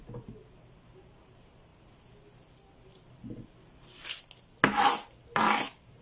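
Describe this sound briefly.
Kitchen knife scraping and paring the skin off fresh ginger root in short, irregular strokes.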